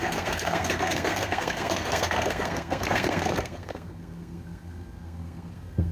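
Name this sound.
shaker bottle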